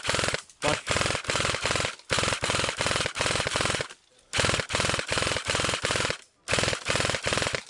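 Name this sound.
airsoft gun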